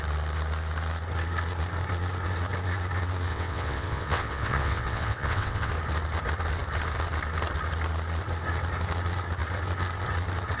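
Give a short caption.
A winged dirt-track race car's engine idling steadily, picked up by the camera mounted in the car: a low, even drone that barely changes.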